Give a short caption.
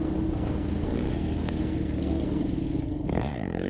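Four-wheeler (ATV) engine running and being revved, its pitch rising and falling in waves as the throttle is worked.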